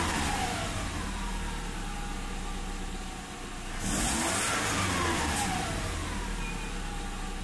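Car engine idling and blipped twice on the throttle. The revs are falling back from the first blip at the start, and the second rises about three and a half seconds in and sinks back to idle over the next two seconds.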